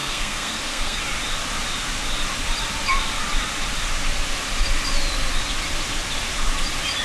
Forest Sounds Stereo
Short audio of forest sounds recorded from Nilgiri forests in the Western Ghats in India. Birds and general ambience. A fly buzzes close to the mic once.
ambiance, ambience, ambient, bird, birds, birdsong, field-recording, forest, india, morning, nature, nilgiris, spring, western-ghats